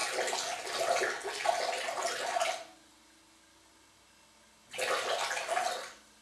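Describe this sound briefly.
A man urinating into toilet bowl water.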